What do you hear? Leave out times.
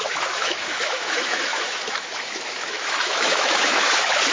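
Ocean waves breaking and washing up the shore.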